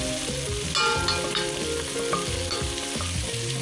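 Woodcocks sizzling as they sear in olive oil and duck fat in an enamelled cast-iron casserole, turned with a wooden spoon. A few knocks of the spoon against the pot, the loudest about a second in.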